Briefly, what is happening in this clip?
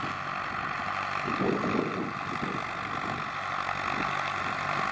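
Kubota combine harvester running.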